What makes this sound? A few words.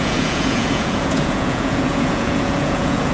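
electric locomotive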